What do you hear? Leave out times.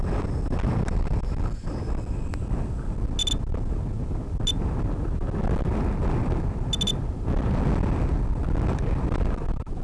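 Wind buffeting a microphone: a loud, steady low rumble.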